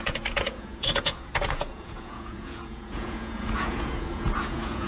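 Laptop keyboard keys clicking, a few scattered light clicks in the first two seconds, then only faint room noise.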